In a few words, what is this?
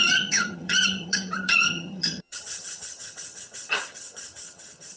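cockatiel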